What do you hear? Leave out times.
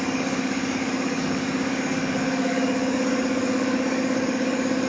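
A loud, steady machine hum with a hiss, switched on abruptly, as compressed air is fed into a plate-and-frame filter press to blow the remaining oil out of the filter cake.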